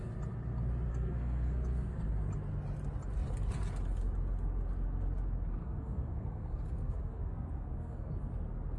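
Car engine and tyre noise heard from inside the cabin while driving, a steady low drone.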